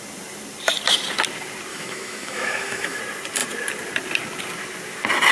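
Scattered light clicks and taps, a few at a time, with a denser run of them near the end, and a faint whir a little after the middle.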